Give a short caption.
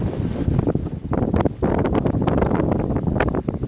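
Wind buffeting the microphone: a loud, uneven low rumble that gusts and eases.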